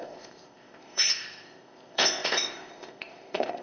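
Metal clinks from a KitchenAid stand mixer's stainless steel bowl and flat beater being handled and fitted: two ringing clinks about a second apart, then a softer knock near the end.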